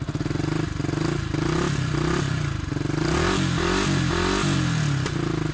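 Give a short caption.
Yamaha YZF-R125's 125 cc single-cylinder four-stroke engine breathing through a Mivv GP aftermarket exhaust.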